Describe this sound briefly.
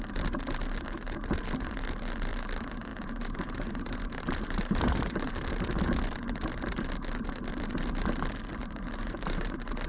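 Bicycle rolling over a rough grassy path: a continuous rattle and crackle of the bike jolting on the uneven ground and tyres brushing through the grass.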